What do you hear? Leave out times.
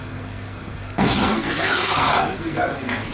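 A metal spoon stirring and scraping cooked rice in a large steel pot.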